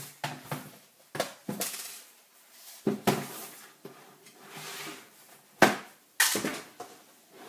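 The plastic case of an Acer ES1-511 laptop being handled, turned and set down on a wooden tabletop: a string of irregular knocks and scrapes, the sharpest about six seconds in.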